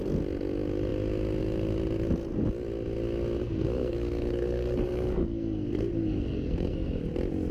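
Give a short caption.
Off-road vehicle engine running under way.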